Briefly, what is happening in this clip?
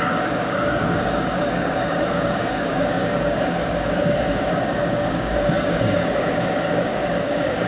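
Handheld hair dryer running steadily, blowing through long hair.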